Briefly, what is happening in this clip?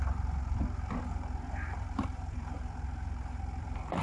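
Scattered knocks and clunks of a box and gear being handled on a quad bike's cargo rack.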